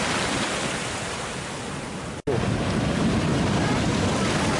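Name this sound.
ocean waves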